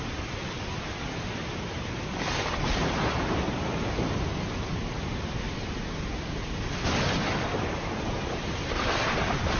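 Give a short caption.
Loud storm noise of wind and heavy rain.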